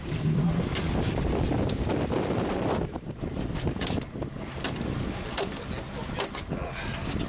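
A boat's outboard motor running with a steady rumble, wind buffeting the microphone, and a few sharp clicks scattered through.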